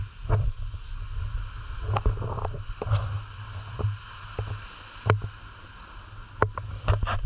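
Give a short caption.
Small wooden fishing boat at sea: a pulsing low rumble of wind on the microphone and water against the hull, with a series of sharp knocks and clacks on the boat.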